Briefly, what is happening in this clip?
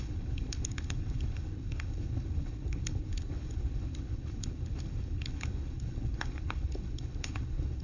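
Wood campfire crackling, with irregular sharp pops and snaps over a low steady rumble.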